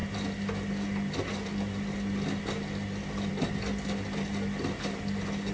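Whirlpool top-loading washing machine running its wash cycle: a steady low motor hum with faint scattered clicks.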